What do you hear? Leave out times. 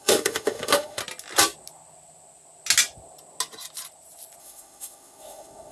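Small lidded containers of slime toppings being opened, handled and set down, with sharp clicks and clatters.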